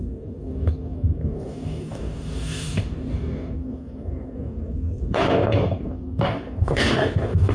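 Golden retriever puppy moving about with his chew: a soft rustle about two seconds in, then a few loud, sudden scuffs and knocks in the last three seconds as he moves around quickly.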